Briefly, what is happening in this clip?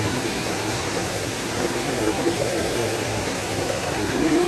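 Steady rushing hiss of Jewel's Rain Vortex, a large indoor waterfall pouring from the roof opening into its basin.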